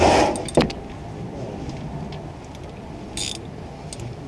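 Metal hand tools clinking and scraping as a wrench and a ratchet with socket are handled against the underside of a car: a click, a short scrape, then one sharp metallic clink about half a second in, and a few light ticks near the end.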